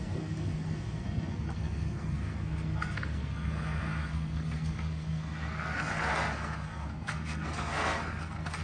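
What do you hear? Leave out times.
Truck engine running steadily as a low drone.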